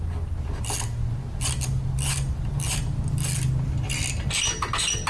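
Hand ratchet clicking in repeated back-strokes while exhaust header flange nuts are tightened, about one and a half strokes a second, quicker near the end.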